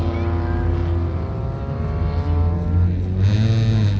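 Several air-cooled Volkswagen flat-four race engines running hard on a dirt track, their pitch climbing and dropping as the cars accelerate and shift. About three seconds in one engine grows louder and revs up and back down.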